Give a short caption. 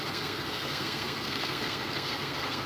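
Engine-driven concrete mixer running at a steady speed with its drum turning.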